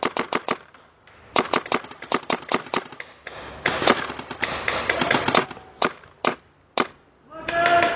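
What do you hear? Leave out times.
Paintball markers firing.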